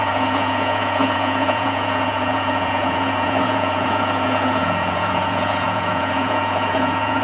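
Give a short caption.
BV20 bench metal lathe running steadily: an even mechanical whir with a low hum and a thin, steady high whine.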